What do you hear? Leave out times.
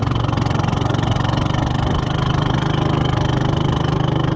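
Boat engine of a narrow wooden longboat running steadily under way at speed, a loud low drone.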